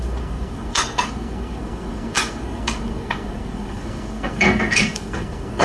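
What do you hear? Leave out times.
Kitchen utensils and dishes clinking and knocking.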